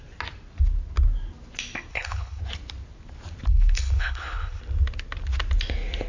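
Handling noise on the microphone: scattered sharp clicks and taps over low thumps and rumble, with the loudest thump about three and a half seconds in.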